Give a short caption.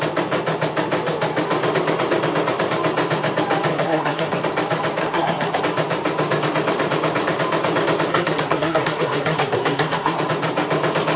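CNY E900 computerized embroidery machine stitching a design: the needle running at a fast, even rate while the embroidery unit moves the hoop, a steady mechanical whir and chatter.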